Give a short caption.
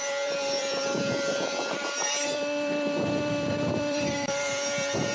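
Pen scratching on bare wood in short, uneven strokes as it traces around paper templates, over a steady hum.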